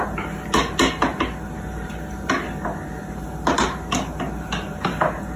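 Light, irregular clicks and taps against a brownie pan as a spatula and fingers move sausage crumbles about in its wells.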